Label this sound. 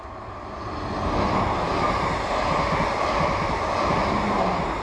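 train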